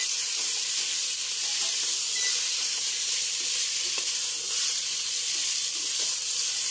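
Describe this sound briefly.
Pieces of fried chicken sizzling hard in hot oil with sautéed garlic, onion and ginger as they are stirred in the pot. The sizzle starts abruptly and holds steady, with a few knocks of the stirring utensil against the pot.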